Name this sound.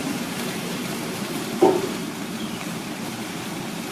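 frying food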